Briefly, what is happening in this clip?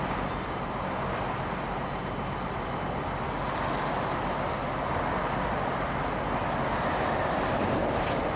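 Heavy diesel machinery of an asphalt paving job running steadily: an asphalt paver and asphalt trucks.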